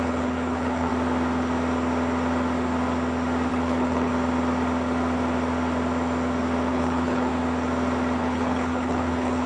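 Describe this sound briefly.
Steady drone of a Morane-Saulnier MS.880B Rallye's four-cylinder Continental O-200 engine and propeller in cruise, heard inside the cockpit with a constant hum and a rush of air. It holds one unchanging pitch and level throughout.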